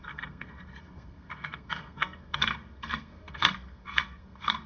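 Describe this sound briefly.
Light metallic clicks and clinks of a connecting-rod bushing press tool being assembled by hand, as a brass piece and nut go onto its threaded rod.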